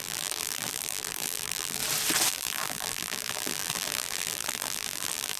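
Plastic bubble wrap crinkling and crackling as hands pull and unwrap it from a metal exhaust pipe flange.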